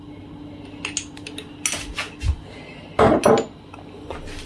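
Kitchenware being handled: a few scattered light clinks and knocks of glass and dishes, the loudest a quick double knock a little past three seconds in.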